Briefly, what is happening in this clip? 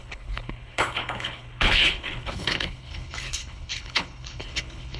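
Handling noise from a handheld phone being carried and moved about: scattered clicks, knocks and rubbing.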